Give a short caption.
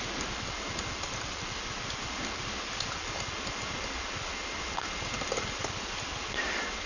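A few separate sharp clicks of a computer mouse and keyboard over a steady background hiss.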